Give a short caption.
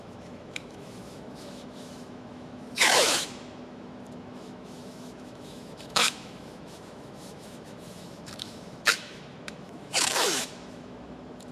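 Wide masking tape ripped off the roll in several short, rasping pulls as it is laid over a car's front guard.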